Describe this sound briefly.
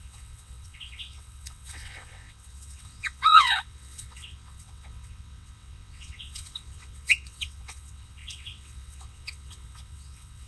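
A baby macaque gives three short, high crying calls that fall in pitch.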